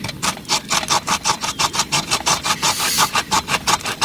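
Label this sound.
hand saw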